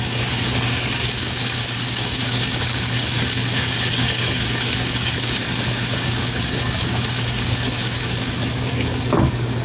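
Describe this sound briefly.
Food sizzling in a frying pan, the sizzle swelling and easing several times over a steady low hum.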